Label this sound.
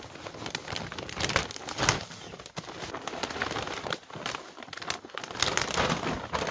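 plastic sack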